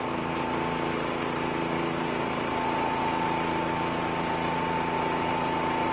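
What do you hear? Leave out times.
Tractor-mounted leaf blower running steadily, its engine drone and a steady high fan whine mixed with the compact tractor's engine.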